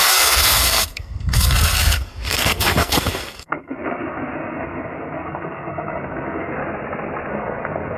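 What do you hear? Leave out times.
Radio-controlled snowmobile driving over snow, its small motor and track running.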